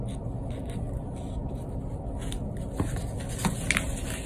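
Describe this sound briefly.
Yarn and a plastic weaving needle rubbing and scraping against a cardboard loom as hands weave.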